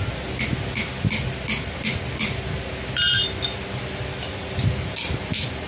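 Small hammer striking a steel locking piece on a steel block to bend it for the flour mill stone's fitting: six quick metal-on-metal blows at about three a second, a ringing metal clink about three seconds in, then three more blows near the end.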